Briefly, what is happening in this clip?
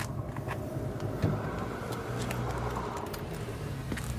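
Keys jangling.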